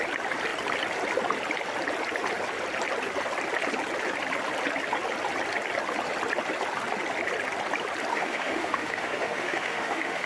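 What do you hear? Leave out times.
River current flowing and babbling past stones close to the microphone, a steady even rush of water.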